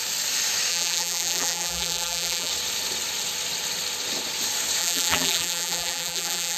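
Onion and tomato masala frying in a steel kadai, sizzling and hissing steadily after a little water is poured into the hot oil.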